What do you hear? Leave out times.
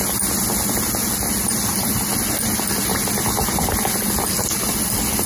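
Gram-flour-battered potato slices deep-frying in hot vegetable oil in a pan: a faint, steady bubbling sizzle with small scattered crackles.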